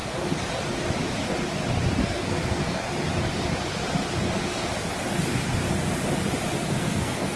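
Water gushing from a large hose through steel grating into a portable clarifier tank and spilling down the tank's side: a loud, steady rushing and splashing. A faint steady hum lies underneath.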